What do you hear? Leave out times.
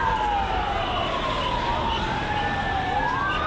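Siren wailing in slow falls and rises: a long fall.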